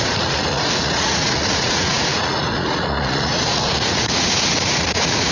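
Steady, loud wind rush over the microphone of a vehicle moving at road speed, with engine and road noise beneath.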